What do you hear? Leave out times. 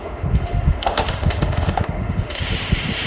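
Wind buffeting the microphone of a camera on a moving road bike.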